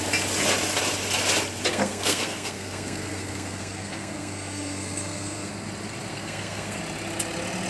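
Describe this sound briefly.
Mitsubishi Colt Diesel dump truck's diesel engine running.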